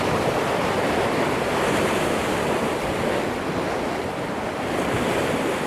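Rough ocean surf breaking and washing over rocks, a steady rushing noise, with wind on the microphone.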